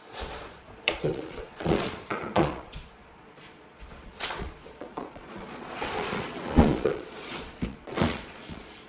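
Irregular knocks, clacks and rustling of objects being handled and set down, about a dozen sharp knocks spread unevenly, with a longer rustle around the middle.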